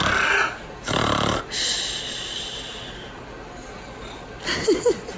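Scarlet macaw making two loud, breathy rasping huffs in the first second and a half, then a fainter hiss, and two short smacking clicks about five seconds in.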